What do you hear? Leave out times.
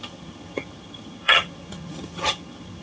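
Plastic cap being worked off an Elmer's Glue-All bottle and the bottle handled: a run of light clicks and knocks.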